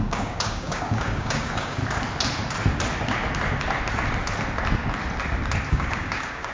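Paso Fino mare's hooves tapping rapidly and evenly on a wooden fino strip (sounding board) in the breed's four-beat gait. The hoofbeats die away near the end as she comes off the board.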